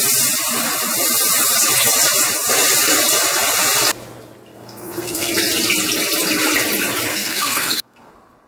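Water from a kitchen tap running into a stainless steel bowl of basmati rice as the rice is rinsed by hand. It runs in two spells with a short break about halfway, then cuts off suddenly near the end.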